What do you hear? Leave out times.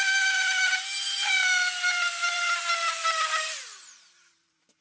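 Random orbital sander sanding a wooden bowtie inlay flush with the board, running in three bursts with a high whine whose pitch drifts downward as it works.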